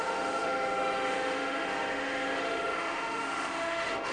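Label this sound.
train horn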